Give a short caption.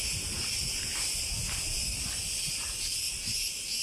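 Cicadas buzzing steadily.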